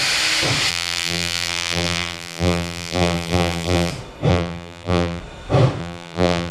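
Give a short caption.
Reading & Northern 425, a 4-6-2 Pacific steam locomotive, pulling away with its cylinder cocks open: a loud steady hiss of steam.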